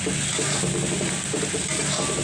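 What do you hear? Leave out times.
Spice paste sizzling as it fries in oil in a wok, with the clicks and scrapes of it being stirred.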